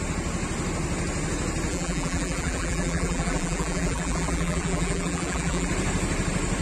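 A bus's diesel engine idling steadily, growing slightly louder over the stretch.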